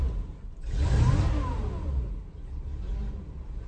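A 1983 Chevy C30's 350 V8 engine, heard from inside the cab, just after starting. It revs up and back down once about a second in, then settles to a steady idle.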